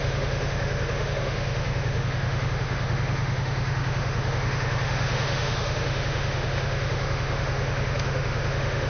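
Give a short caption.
BMW maxi-scooter's engine idling steadily at a standstill, a low even hum that does not change.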